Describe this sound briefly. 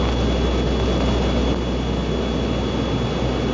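Steady cabin drone of an ATR 72-200 turboprop airliner in flight, heard from a window seat: the low hum of its Pratt & Whitney PW124B turboprops and propellers mixed with airflow noise, with a thin steady high whine above it.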